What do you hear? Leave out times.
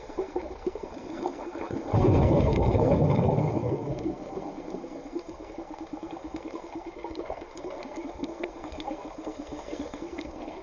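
Underwater sound picked up by a camera in its housing while snorkeling.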